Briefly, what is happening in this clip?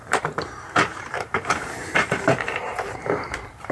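Irregular clicks and taps of hands handling a cardboard toy display board and the small plastic toys mounted on it.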